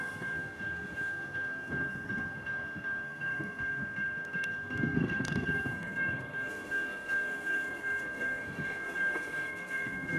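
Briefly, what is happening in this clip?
Railway level-crossing warning bell ringing continuously, a fast, even ringing on a steady high pitch, over a low, uneven rumble of machinery.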